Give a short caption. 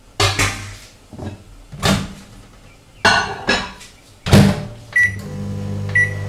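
A series of knocks and clatter of dishes.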